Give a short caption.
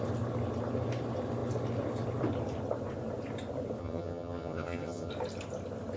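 Large pot of noodle water at a rolling boil, bubbling steadily, with light clicks and scrapes of a wire whisk stirring gravy in a saucepan.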